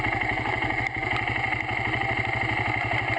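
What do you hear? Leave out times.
BMW G650 Xchallenge's single-cylinder four-stroke engine running steadily as the motorcycle rides along a dirt trail.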